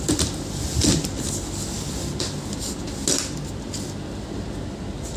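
Acer TravelMate laptop base and its metal hinges being handled while the repaired hinge is tried: a handful of sharp clicks and knocks, the loudest about half a second in.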